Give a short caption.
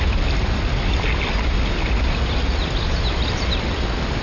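Steady, faint rush of clear water pouring over rocks in a spring run.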